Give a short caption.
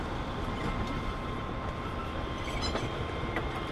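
A train of loaded sugar cane bins rolling past on a narrow-gauge cane railway, with a steady rumble and a few scattered clicks from the wheels.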